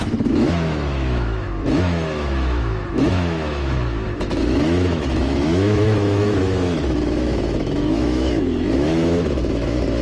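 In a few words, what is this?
dirt bike engine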